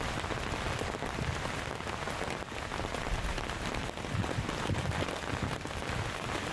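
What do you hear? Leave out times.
Steady heavy rain falling, an even hiss of raindrops on leaves, ground and tarp.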